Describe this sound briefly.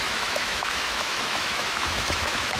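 Steady rain falling on foliage.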